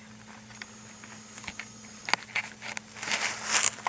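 Handling noise: scattered small clicks, taps and rustles, with a brief hiss about three seconds in, over a steady low electrical hum.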